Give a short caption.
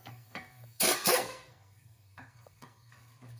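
Pneumatic impact wrench loosening the exhaust clamp bolts by the catalytic converters, in short bursts.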